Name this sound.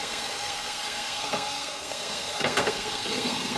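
hand tool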